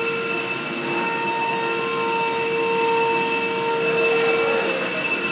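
CC 206 diesel locomotive's General Electric engine running, heard at its open engine-compartment doors: a steady mechanical whine made of several held tones over a hum, growing a little louder toward the end.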